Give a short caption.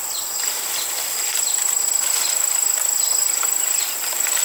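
Rustling and crackling of fan-palm leaves being handled and laid on a bamboo roof frame.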